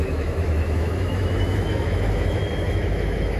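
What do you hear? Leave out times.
Train running with a heavy, steady low rumble.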